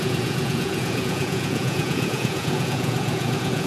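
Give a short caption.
Motorcycle engine idling steadily, with a few short knocks.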